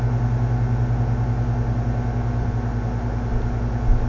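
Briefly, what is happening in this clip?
Steady low hum with a faint hiss underneath, unchanging throughout.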